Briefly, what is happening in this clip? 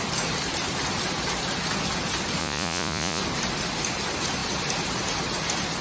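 Jacquard power looms running at full speed: a steady, dense mechanical clatter of the weaving action.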